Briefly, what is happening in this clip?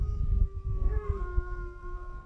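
Several large mountain dogs howling together in long, overlapping held notes that rise and fall in pitch, over a low, uneven rumble.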